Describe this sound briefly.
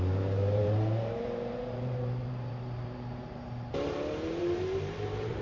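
BMW M5 E60's 5.0-litre naturally aspirated S85 V10 exhaust, accelerating hard in several separate passes, its pitch climbing steeply through the revs.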